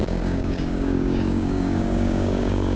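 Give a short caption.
Motorcycle engine running at a steady, nearly constant speed.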